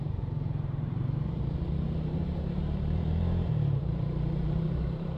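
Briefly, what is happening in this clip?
Motorcycle engine running steadily while riding along a street.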